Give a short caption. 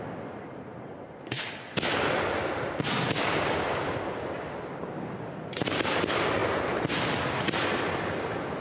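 Professional aerial fireworks shells bursting overhead: a string of loud booms, each trailing off in a long echoing rumble.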